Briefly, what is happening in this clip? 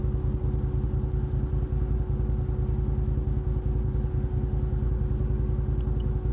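ATV engine running at a steady speed.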